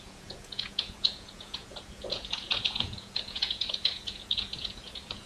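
Typing on a computer keyboard: a quick, irregular run of faint key clicks, over a faint steady hum.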